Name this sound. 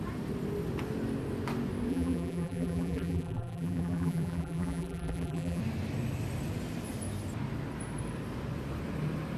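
vehicle traffic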